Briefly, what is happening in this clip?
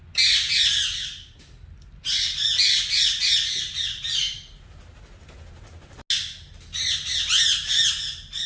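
Indian ringneck parakeets squawking loudly and repeatedly.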